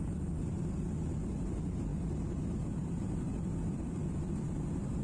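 Airliner's jet engines at takeoff power and the rumble of the takeoff roll, heard from inside the passenger cabin: a loud, steady low rumble.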